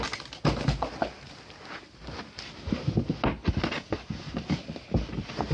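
Irregular knocks, rustles and soft thumps of a person moving about and handling things, with one sharper knock about three and a half seconds in.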